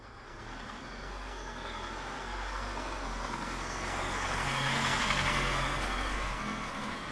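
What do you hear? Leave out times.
Truck engine sound.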